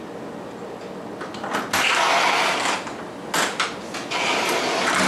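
A front door being unlatched and swung open about one and a half seconds in, with a second of rushing noise, a couple of small knocks, then pushed shut with a sharp latch click near the end.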